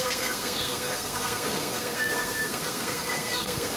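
A steady buzz, with a few clicks near the start.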